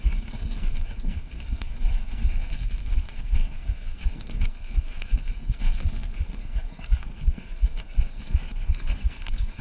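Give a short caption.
Cannondale Trail 7 mountain bike ridden over a bumpy dirt trail: a continuous rumble of tyre noise and frame rattle, with many irregular low thumps from the rough ground and wind noise on the microphone.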